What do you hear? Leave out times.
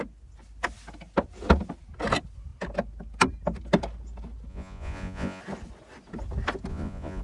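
Scattered metallic clicks, clinks and knocks of a hand tool and cable hardware as a red positive cable is fitted to a battery terminal and tightened down.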